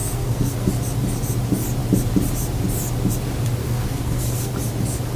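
Marker pen writing on a board: a faint run of short strokes as characters are written.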